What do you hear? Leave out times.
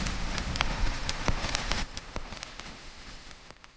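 Old phonograph record's surface noise: a steady hiss full of crackles and pops over a low hum.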